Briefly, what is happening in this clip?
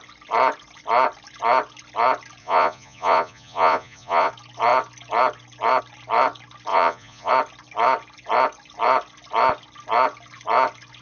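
Male Australian green tree frog (White's tree frog, Litoria caerulea) calling.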